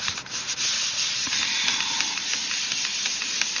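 Fingertips rubbing and pressing a freshly glued cardstock panel flat onto a card: a steady papery rubbing sound.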